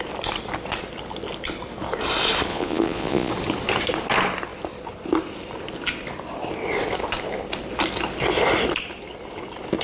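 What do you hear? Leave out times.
Several people biting into and chewing sauce-glazed roast chicken legs close to the microphone, with frequent small mouth clicks and a few louder bites now and then.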